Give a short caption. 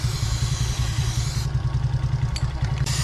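Aerosol chain cleaner hissing in long sprays onto a motorcycle drive chain.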